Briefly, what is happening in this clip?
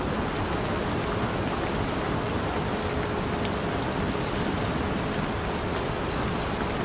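Steady, even rain falling, with a single steady tone held underneath it.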